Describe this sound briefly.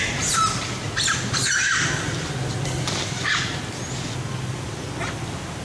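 Shrill, high-pitched animal calls in short bursts, some gliding in pitch.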